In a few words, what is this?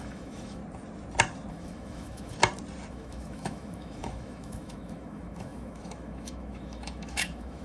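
screwdriver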